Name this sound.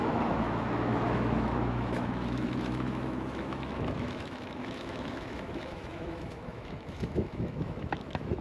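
car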